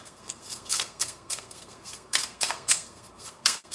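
A deck of reading cards being shuffled by hand: quiet, irregular card clicks and slaps, about a dozen scattered through the moment.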